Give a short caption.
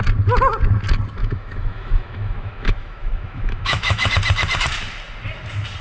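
Clattering movement and scattered clicks and knocks of airsoft play.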